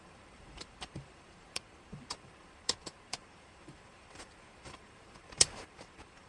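Wooden jigsaw puzzle pieces clicking and tapping on a tabletop as they are picked up, shifted and fitted together, in irregular light clicks with a louder knock a little before the end.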